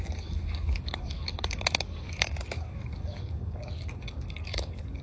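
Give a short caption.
Tabby cats chewing dry kibble: many short, sharp crunches coming irregularly throughout.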